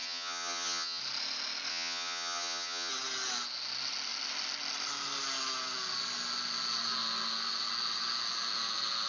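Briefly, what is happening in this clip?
Angle grinder with an abrasive cut-off disc cutting through the steel shell of a refrigerator compressor. A steady high whine over gritty cutting noise, its tone changing briefly several times as the disc's grip on the metal varies.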